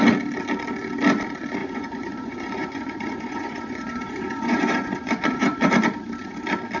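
Toy gyroscope spinning on a wooden coffee table: a faint steady whir with a thin high hum, with a few soft knocks here and there.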